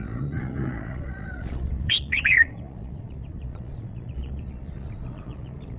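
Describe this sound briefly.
Red-whiskered bulbul singing.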